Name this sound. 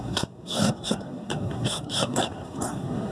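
impact driver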